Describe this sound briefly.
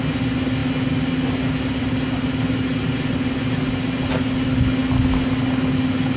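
A steady low electrical or mechanical hum over even background hiss.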